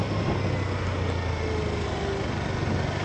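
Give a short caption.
Motorcycle on the move: wind rushing over the camera microphone with the engine running underneath.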